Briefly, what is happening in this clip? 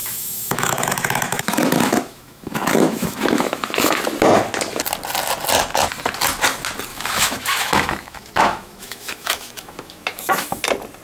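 A run of leatherworking handling noises: knocks, scrapes, crinkles and cuts as leather and tools are worked by hand.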